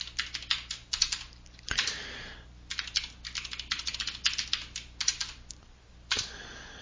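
Computer keyboard typing in two quick runs of keystrokes: a password entered at a prompt, then typed again for confirmation. A short, soft noise comes between the runs and again near the end.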